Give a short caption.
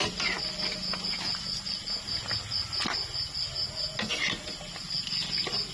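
Crickets trilling steadily at a high pitch, with a metal ladle clinking against the pan now and then.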